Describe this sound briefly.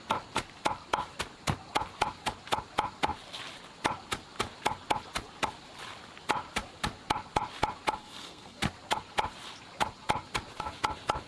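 A hand tool strikes wood or bamboo over and over, fast, in runs of several blows with short pauses between them. Each blow carries a brief ringing note.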